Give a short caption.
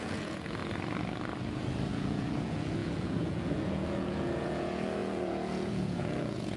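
A parade of motorcycles and a fire engine passing close by, their engines making a loud, steady, low drone.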